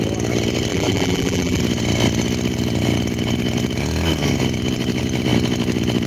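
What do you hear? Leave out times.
Small 23cc two-stroke brush cutter engine, just started, idling evenly.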